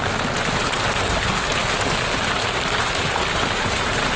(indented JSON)
{
  "title": "haan, neuer markt, stadtbrunnen",
  "description": "wassergeräusche des intervallgesteuerten stadtbrunnens, leichte wind und verkehrsgeräusche\n- soundmap nrw\nproject: social ambiences/ listen to the people - in & outdoor nearfield recordings",
  "latitude": "51.19",
  "longitude": "7.01",
  "altitude": "161",
  "timezone": "GMT+1"
}